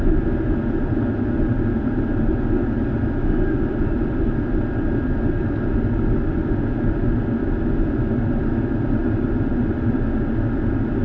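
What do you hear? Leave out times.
Steady cockpit hum of a Boeing 737 taxiing with its jet engines at idle, a constant drone with a few fixed tones over low rumble.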